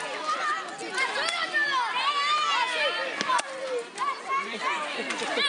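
Many children's voices shouting and chattering over one another as they play, with a few sharp claps or knocks among them.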